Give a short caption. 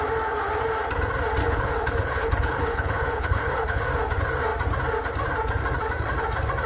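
Starter motor cranking a 1944 Ford flathead V8 over steadily with the throttle held wide open, the engine turning but not catching. The spark plugs are wet from flooding with too much fuel.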